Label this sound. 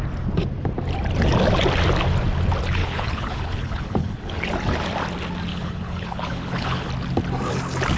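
kayak paddle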